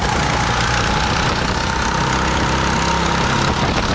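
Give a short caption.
Rental go-kart running at racing speed, heard from on board: a steady rush of wind and motor noise, with a faint whine that falls and rises in pitch several times as the kart slows and speeds up again.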